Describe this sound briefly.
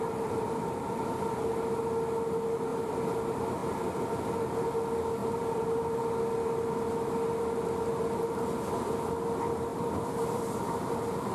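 Cab of a ČD class 121 electric locomotive running at steady speed: an even running noise of the locomotive and its wheels on the rails, with a steady whine that holds one pitch throughout.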